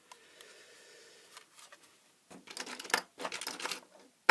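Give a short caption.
Small plastic LED driver case being handled and pried at its clip-together seam with a screwdriver: irregular plastic clicks, taps and scrapes, with a few sharper clicks.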